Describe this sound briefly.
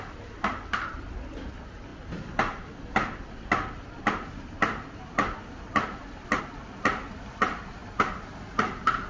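Hard-soled footsteps on stone paving.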